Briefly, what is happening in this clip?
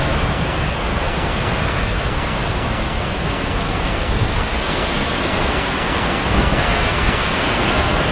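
Hurricane-force wind blowing hard in a hurricane's eye wall, a dense rushing noise that surges and eases in gusts. It buffets the microphone with a heavy low rumble.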